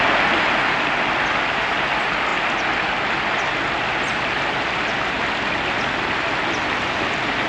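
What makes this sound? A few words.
rushing noise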